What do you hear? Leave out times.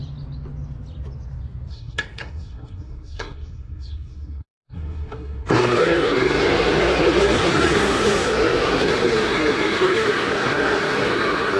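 A few sharp metal clicks as the chop saw's vise is tightened on the pipe.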